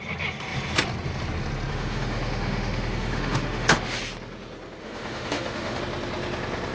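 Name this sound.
car engine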